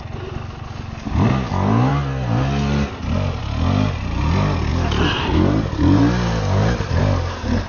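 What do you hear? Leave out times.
KTM 300 XC-W two-stroke dirt bike engine running at a low idle.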